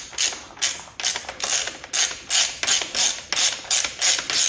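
Socket ratchet clicking in a steady run, about three clicks a second, as it drives the 14 mm bolt of a timing-belt pulley into a Subaru EJ257 engine.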